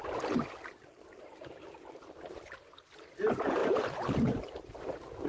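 Splashing and knocking as a hooked grouper is hauled by handline out of the water up a small boat's side, loudest for about a second from three and a half seconds in.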